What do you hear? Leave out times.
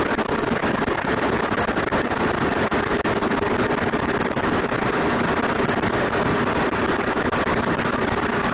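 Slurry tower mixer running and agitating a slurry store: a loud, steady mechanical drone with a constant hum, mixed with the churn of the liquid.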